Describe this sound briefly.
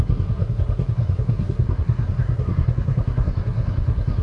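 Honda Rebel 500's parallel-twin engine running steadily under way.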